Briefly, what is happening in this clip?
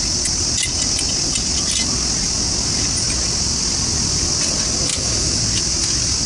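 Scattered light metal clinks and clicks as a folding camp grill's grate, fire plate and legs are taken apart and packed, a few in quick succession, over a steady high insect chorus.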